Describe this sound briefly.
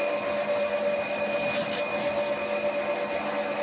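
Steady whirring hum of a belt-type optical color sorter for green coffee beans running, several steady tones over an even mechanical whir.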